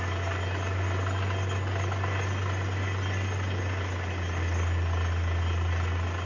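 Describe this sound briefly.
Borewell drilling rig running steadily.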